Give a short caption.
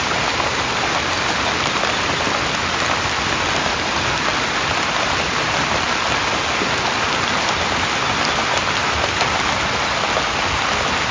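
Light drizzle falling steadily, an even hiss of raindrops.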